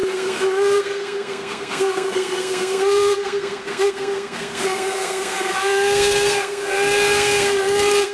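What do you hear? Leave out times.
Baldwin steam locomotive No. 26 sounding its steam whistle at one steady pitch.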